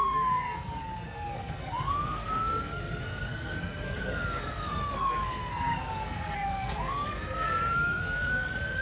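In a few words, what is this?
siren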